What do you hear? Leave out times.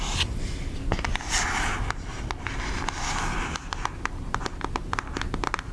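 Long fingernails scratching and tapping on the printed cardboard cover of an eyeshadow palette.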